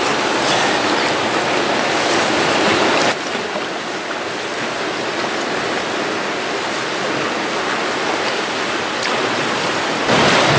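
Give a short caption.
Rushing river water and wind buffeting the microphone, heard from a canoe.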